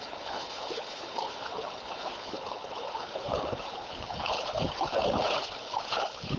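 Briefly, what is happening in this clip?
River water splashing and lapping as a dog swims with a stick in its mouth, paddling toward the bank.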